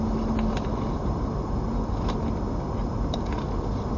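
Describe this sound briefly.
Steady low background rumble and hiss with a faint hum that comes and goes, and a few faint short ticks.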